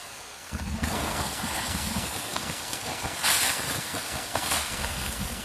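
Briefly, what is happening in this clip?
A campfire's glowing embers being doused with water, hissing and sizzling as the fire goes out, in several surges.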